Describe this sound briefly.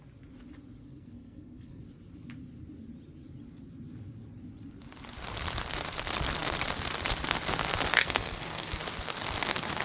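A faint low rumble.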